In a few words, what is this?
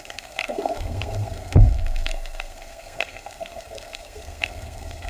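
water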